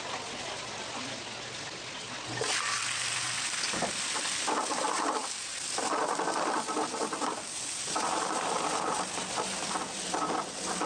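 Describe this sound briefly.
Sliced meat stir-frying in a pan over a high gas flame, sizzling with the scrape and clatter of stirring.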